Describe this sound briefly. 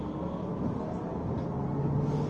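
Bus interior while riding.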